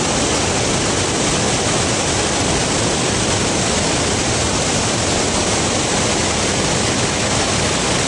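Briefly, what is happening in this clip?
Waterfall in full spate and the churning water below it: a steady rush of water.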